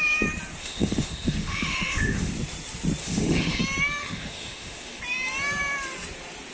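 A domestic cat meowing four times, each meow about half a second long and rising then falling in pitch. A low rumbling noise sits underneath through the first half.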